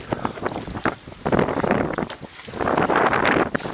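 Strong wind buffeting the microphone in gusts, with waves slapping and knocking against the hull of a small aluminum rowboat as it rocks in whitecaps.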